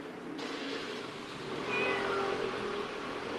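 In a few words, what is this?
cat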